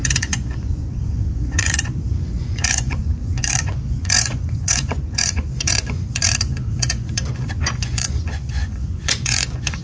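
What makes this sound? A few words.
ratchet wrench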